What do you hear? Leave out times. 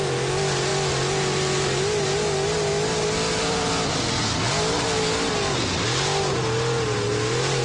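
Dirt-track modified race car's freshly rebuilt Maniac Racing engine at full throttle, heard from inside the car: its pitch holds high on the straights and drops and climbs again each time the driver lifts for a corner, several times over.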